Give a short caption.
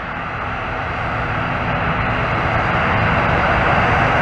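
Boeing 787-9's twin Rolls-Royce Trent 1000 turbofans at takeoff thrust: a steady jet roar as the airliner rolls down the runway and climbs away.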